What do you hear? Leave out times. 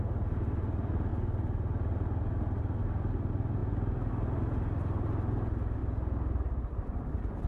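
Motorcycle engine running as the bike rides along.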